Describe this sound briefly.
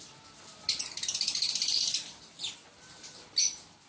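Fischer's lovebirds chirping.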